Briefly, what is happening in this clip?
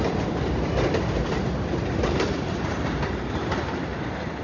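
New York City subway train of R142-family cars running along an elevated platform: a loud steady rumble with its wheels clattering over rail joints in quick irregular clicks.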